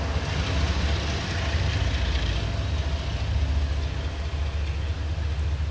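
GE ES44AC diesel locomotive, the rear distributed-power unit on a loaded tank train, running past with a steady low engine drone. It fades slightly as the locomotive moves away.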